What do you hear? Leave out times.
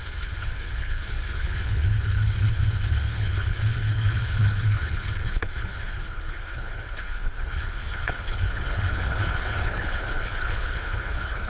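Skateboard wheels rolling fast over asphalt: a continuous low rumble with wind buffeting the microphone, picked up close to the ground.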